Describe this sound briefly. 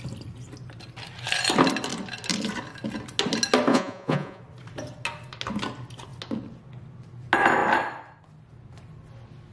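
Water and soft solids poured from a glass bowl into a stainless steel kitchen sink.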